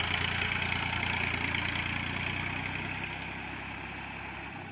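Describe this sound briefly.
Ford 3600 tractor's three-cylinder diesel engine running steadily as it drags a levelling board through flooded paddy mud.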